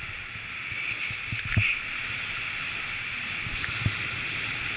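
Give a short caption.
Skis hissing and scraping over groomed snow on a steady downhill run, with air rushing past the camera microphone and irregular knocks.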